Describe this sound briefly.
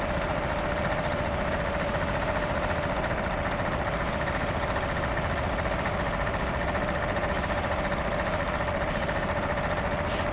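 Piston air compressor running steadily with a constant hum, feeding a spray gun that hisses on and off as primer is sprayed.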